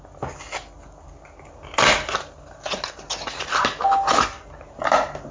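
Cardboard foundation box being handled and opened and the bottle taken out: a sharp click a little over one and a half seconds in, then a string of short rustles and taps.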